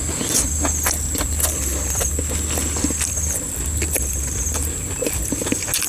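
Close-miked eating of raw vegetables: chewing with irregular crunches and sharp clicks, and a louder pair of clicks about five and a half seconds in. A steady thin high whine runs underneath.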